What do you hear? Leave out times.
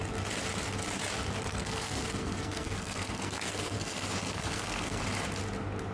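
Clear plastic packaging crinkling and rustling in irregular handling as a necklace is unwrapped from it, over a faint steady low hum.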